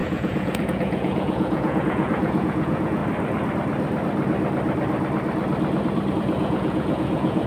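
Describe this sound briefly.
An engine idling steadily, an even running hum that holds the same pitch and level throughout.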